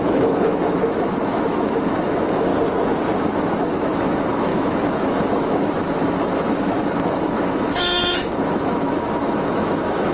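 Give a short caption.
Steady running noise in the cab of a British Rail Class 87 electric locomotive travelling at speed, heard from the driving cab.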